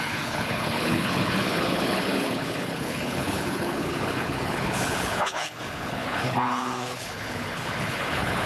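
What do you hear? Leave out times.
Heavy trucks driving slowly past with a steady engine and exhaust rumble.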